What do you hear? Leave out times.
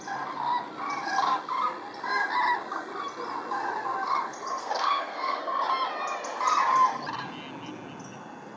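A flock of migrating common cranes calling in flight.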